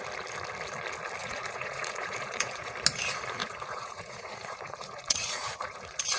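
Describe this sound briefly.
Long metal spatula stirring a simmering brinjal and dry-fish curry in a kadai, scraping and clinking against the pan over a steady bubbling hiss.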